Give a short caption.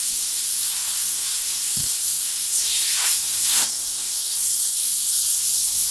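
Spray polyurethane foam gun spraying insulation into a wall cavity: a steady high hiss of the foam jet.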